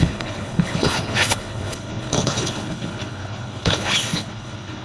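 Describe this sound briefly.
Handling noise from an iPhone box and its contents: a scatter of light clicks, taps and short rustles from hands moving the paperboard box and phone.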